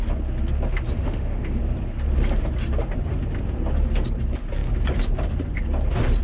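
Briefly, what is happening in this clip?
Doosan DX55 mini excavator's diesel engine running under load, heard from inside the cab as the hydraulics work the boom and bucket.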